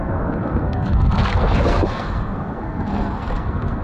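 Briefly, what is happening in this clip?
A hooked flounder thrashing at the water's surface.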